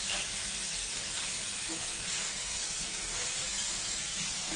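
Onion, tomato and ginger-garlic paste sizzling steadily in hot oil in a frying pan.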